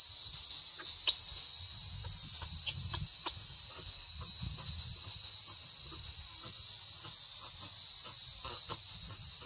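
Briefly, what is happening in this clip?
Insects droning in a steady, loud, high-pitched chorus, with faint scattered ticks underneath.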